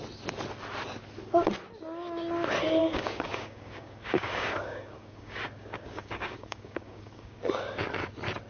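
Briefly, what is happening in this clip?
Rustling and scattered knocks from movement and phone handling. Faint voice sounds are heard.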